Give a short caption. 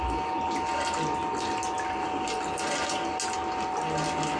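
Water couplant trickling and dripping around an ultrasonic corrosion scanner's probe on a steel pipe, with scattered sharp clicks as the scanner is moved and a faint steady two-note hum under it all.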